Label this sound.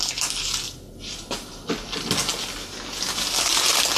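newspaper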